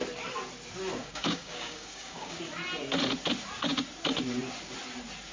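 A vinegar-soaked cotton pad wiped across an aluminium baking tray, making soft rubbing and a few short squeaks of the wet pad on the metal, mostly in the second half.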